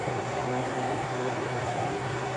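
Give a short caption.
GE H80 turboprop engine of a DHC-3 Turbine Otter floatplane running steadily as the plane taxis on the water, heard from inside the cockpit.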